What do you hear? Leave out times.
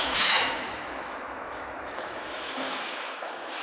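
Handling noise as PPR plastic water pipe and a fitting are worked onto a polyfusion socket welder's heating adapters: rustling and knocking.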